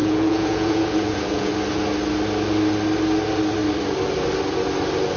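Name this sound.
racing car engine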